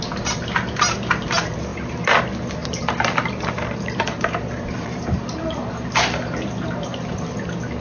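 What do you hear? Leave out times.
Water dripping in a filled bathtub, with scattered small clicks and knocks as plastic bath toys and markers are set down on the tub's edge.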